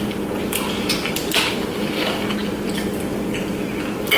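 Close-miked eating sounds: pizza being bitten and chewed, with a few sharp clicks, the sharpest about one and a half seconds in and another near the end, over a steady low hum.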